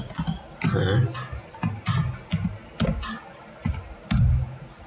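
Computer keyboard being typed on: about a dozen separate key clicks at an irregular pace, the loudest one near the end.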